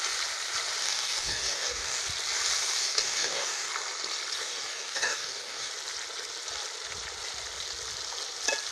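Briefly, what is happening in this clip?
Chicken pieces deep-frying in hot oil in an aluminium wok.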